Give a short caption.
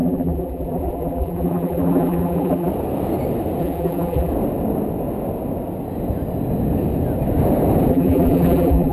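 Airflow of paragliding flight buffeting a foot-mounted GoPro Hero2 in its housing.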